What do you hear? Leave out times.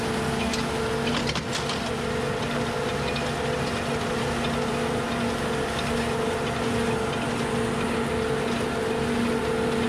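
Başak 2075 Plus tractor's diesel engine running steadily under load while it drives an Elibol square baler picking up and baling straw.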